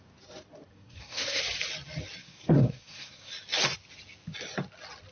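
Clear plastic bag rustling and crinkling as jewellery is handled inside and pulled out of it, with one short knock on the table about two and a half seconds in and a few light clicks.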